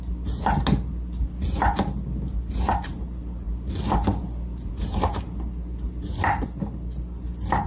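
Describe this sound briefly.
Kitchen knife cutting a block of ham into cubes on a wooden cutting board.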